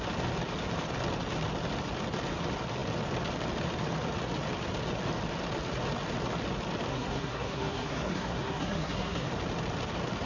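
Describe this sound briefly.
Heavy rain falling on a city street: a steady, even hiss of rain.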